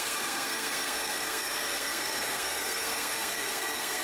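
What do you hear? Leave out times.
Vacuum cleaner running steadily: a rushing air hiss with a constant motor whine, its pitch lifting slightly a few times.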